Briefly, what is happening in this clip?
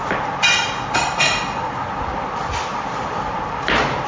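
Chef's knife cutting carrot into thin strips on a plastic cutting board.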